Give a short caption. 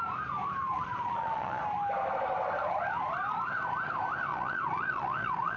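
Sirens of a police convoy, several overlapping.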